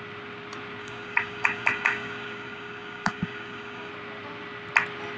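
Sharp clicks from a laptop being operated: a quick run of four about a second in, then single clicks a little past the middle and near the end, over a faint steady hum.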